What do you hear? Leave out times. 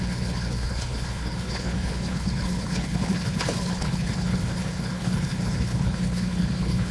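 Steady low hum.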